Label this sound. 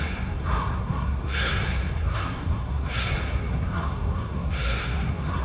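breathing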